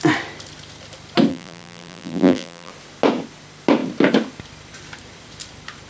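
Plastic dirt cup and filter assembly of a handheld vacuum being taken apart by hand. A brief rush of dry oats and flour spills from the filter onto floor tiles at the start, then come several separate plastic clicks and knocks as the parts are handled.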